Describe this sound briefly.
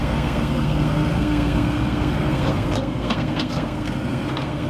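Caterpillar 312C excavator's diesel engine running steadily as it digs and loads, with occasional clunks of soil and rocks dropping from the bucket into a dump truck's bed.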